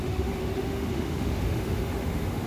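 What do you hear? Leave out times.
A Seoul Subway Line 3 GEC electric train pulling out of the station.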